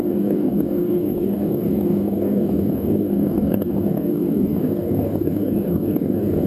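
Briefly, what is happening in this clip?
Beechcraft King Air 300's twin Pratt & Whitney PT6A-60A turboprop engines and propellers running steadily in flight, heard inside the cockpit. It is a loud, even drone with two steady low hums over a rumble, unchanging throughout.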